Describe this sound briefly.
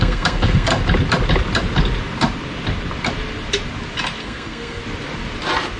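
Hand-pumped hydraulic terminal crimper being worked to crimp a terminal onto a battery cable.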